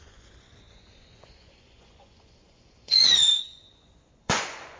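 Small firework rocket going off: a faint fuse hiss, then about three seconds in a loud, shrill whistle with a slightly falling pitch as it shoots up, and about a second and a half later a single sharp bang as it bursts.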